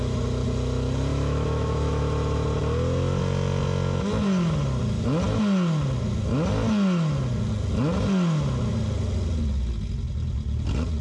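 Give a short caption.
Honda CB750 Four's air-cooled inline-four engine revved with a series of quick throttle blips, settling briefly to idle.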